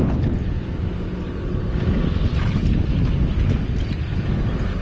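Wind buffeting the microphone: a loud, steady, rough low rumble.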